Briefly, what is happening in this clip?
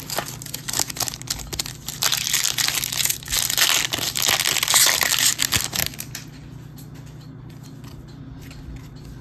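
Foil wrapper of a Donruss Optic football retail card pack being torn open and crinkled.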